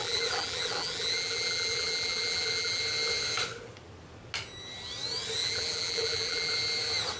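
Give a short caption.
Small electric smoke-oil pump motor whining as it pumps test fluid through the injector nozzle back into the reservoir jar. Its pitch rises and falls as its speed changes.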